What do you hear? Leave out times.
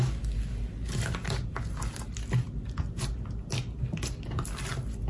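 Clear slime mixed with lipstick being kneaded, squeezed and poked by hands: sticky squelches with frequent small clicks and pops.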